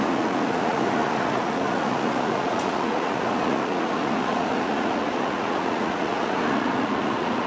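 N700-series Shinkansen train pulling out of the station at low speed: a steady, loud rumble of wheels and running gear with a faint, level hum under it.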